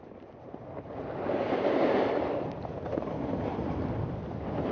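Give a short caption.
Snowboard sliding down a snowy piste.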